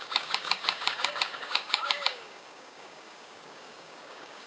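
Airsoft rifle firing a rapid string of about a dozen semi-automatic shots, with a brief pause partway through.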